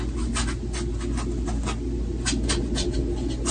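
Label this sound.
paintbrush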